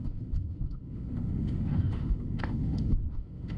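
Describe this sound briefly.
Waves slapping and lapping against a bass boat's hull over a low, steady rumble.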